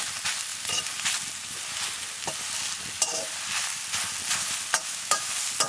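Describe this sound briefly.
Leafy greens sizzling in a black iron wok over a wood fire while a metal spatula stirs and scrapes them, giving a steady frying hiss dotted with frequent sharp clicks.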